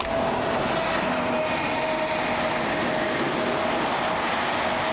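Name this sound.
car engine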